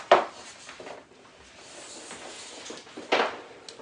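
Handling and movement noises: a sharp knock near the start, faint rustling, and another knock about three seconds in.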